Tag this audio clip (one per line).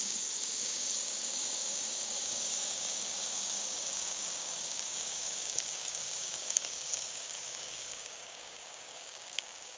fizzy-drink
carbonation
cola
drink